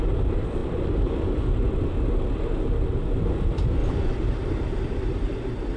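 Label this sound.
wind noise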